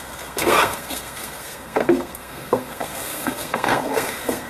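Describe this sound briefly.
Plastic airbox knocking, creaking and scraping as it is pulled and twisted free of its mounts.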